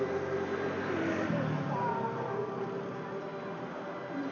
Tainan Koxinga ancestral shrine 台南鄭成功祖廟 - Taiwanese Opera performance 歌仔戲表演
The ceremony hold in Tainan Koxinga ancestral shrine.
West Central District, Tainan City, Taiwan, 26 June